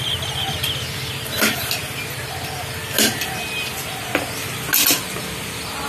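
A few sharp clicks and taps of hand tools being handled and set down while grafting an adenium. One comes nearly one and a half seconds in, the loudest about a second and a half later, and a quick pair near the end, over a steady low hum.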